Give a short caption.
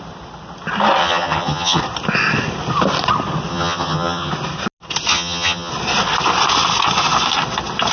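A person eating in a vehicle cab.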